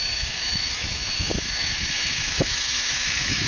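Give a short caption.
Hurricane 500 radio-controlled helicopter flying overhead: a steady high-pitched whine with a fainter lower tone, wavering and sweeping in pitch as it manoeuvres.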